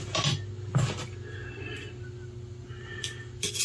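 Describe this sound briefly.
Scattered clinks and knocks of metal air-rifle parts being handled as the valve assembly is worked further into the rifle's tube, over a steady low hum.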